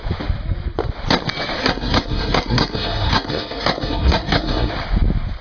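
Rifle fired in a rapid string of about nine sharp shots over some three seconds, a quarter to half a second apart.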